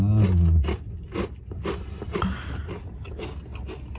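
Crisp crunching and chewing of Takis rolled tortilla chips close to the microphone, many short crunches in a row. A brief hummed voice sound comes in the first second.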